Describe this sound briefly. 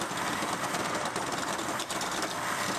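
Wood lathe running steadily, a wad of fibre pressed against the spinning wooden goblet to burnish it, giving a continuous rubbing hiss over the hum of the machine.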